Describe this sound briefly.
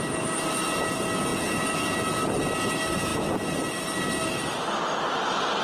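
Jet airliner noise on an airport apron: a loud, steady rush with several steady whining tones.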